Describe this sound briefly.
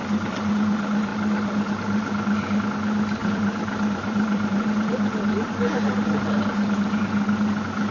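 Boat engine idling with a steady low hum that does not change in pitch or level throughout.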